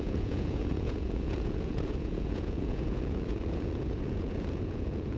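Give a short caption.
Motorcycle engine pulling hard as the bike accelerates at highway speed, its note climbing slowly, under a heavy low rumble of wind on the microphone.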